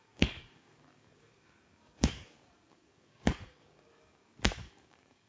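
Five sharp smacks from a masseur's hands working a client's arm and hand, spaced a little over a second apart, with near quiet between them.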